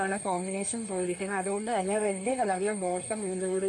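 A woman talking continuously, with a steady high-pitched whine in the background.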